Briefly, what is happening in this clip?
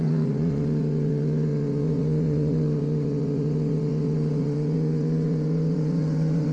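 Supercharged drag-racing engine of a Chevy 3100 pickup, heard from inside the cab.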